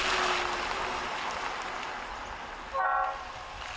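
The air horn of a freight locomotive, an EMD SD40-2, gives one short toot about three seconds in. Under it a rushing noise fades away.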